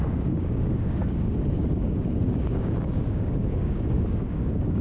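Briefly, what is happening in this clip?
A car driving on a wet road in the rain: a steady low rumble of tyre and road noise, with wind on the microphone.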